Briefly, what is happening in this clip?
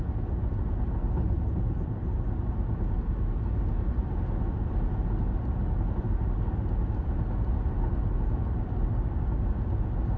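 Steady cabin noise of a car cruising at freeway speed, a deep even rumble of road and engine noise heard from inside the car.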